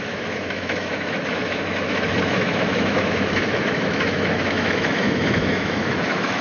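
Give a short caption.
Kubota DC70 rice combine harvester running as it cuts rice: steady engine and threshing-machinery noise.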